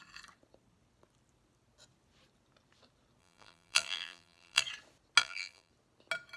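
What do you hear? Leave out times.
Close-up eating: a metal spoon clinking and scraping against a bowl in several short runs, with chewing of rice and chicken in between.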